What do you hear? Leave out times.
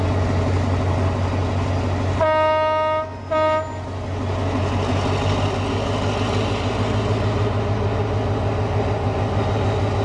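Diesel locomotive No. 4213 running with a steady low engine drone as it hauls the train away.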